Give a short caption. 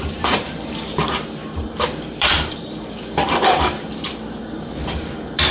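Metal ladle clinking and scraping against a metal wok while stirring noodles in broth.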